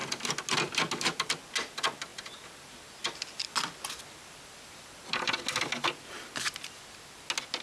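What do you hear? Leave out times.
Screwdriver turning screws into the plastic back cover of a Kriesler valve radio: quick runs of sharp clicks and scrapes in several bursts, with short pauses between.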